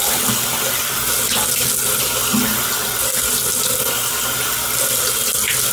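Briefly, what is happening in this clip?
Bathroom sink tap running steadily while a face mask is rinsed off by hand.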